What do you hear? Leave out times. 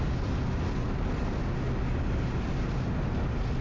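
Robalo R160 center-console boat running on open water: a loud, steady rush of wind and water with a low, even drone from its outboard motor underneath.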